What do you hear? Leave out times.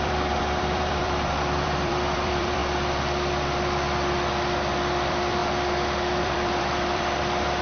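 Sonalika tractor's diesel engine running hard at high revs while the tractor is stuck in deep paddy mud and straining to drive out. Its pitch steps up a few times.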